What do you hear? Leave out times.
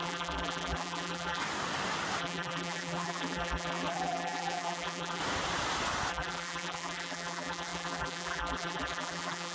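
Small waves washing onto a sandy beach, making a steady surf wash.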